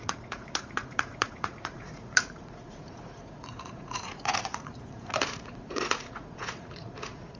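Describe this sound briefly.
Eating tanghulu.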